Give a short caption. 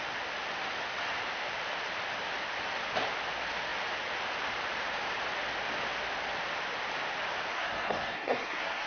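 A steady hiss throughout, with a few light knocks.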